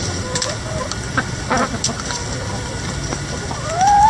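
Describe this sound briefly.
A flock of hens and roosters clucking and calling in short squawks and sliding notes, with scattered sharp taps.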